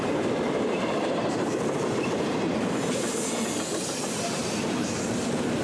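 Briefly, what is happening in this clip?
Double-stack intermodal train's well cars rolling past at close range: a loud, steady rumble and clatter of steel wheels on the rail, with a short high wheel squeal now and then.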